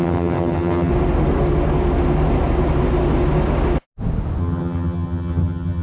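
Steady hum and rumble of trains standing at a station platform, with one constant mid-pitched tone. It breaks off sharply about four seconds in, and a lower outdoor rumble with wind on the microphone follows.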